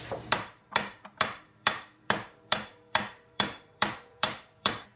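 Steady metal-on-metal hammer blows, about two a second, each followed by a short metallic ring. A chilled bearing race is being driven into a 1965 Ford Falcon front drum brake hub clamped in a vise.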